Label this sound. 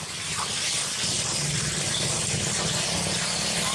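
rushing noise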